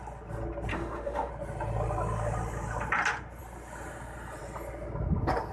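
Scuffs and crunches of a person moving on dry, stony dirt and handling the phone: a few short strokes, the loudest about three seconds in and a small cluster near the end, over a low steady hum.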